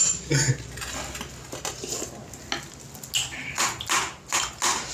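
Metal spoon clinking and scraping against a ceramic bowl of rice: a run of sharp clicks, most of them close together in the second half.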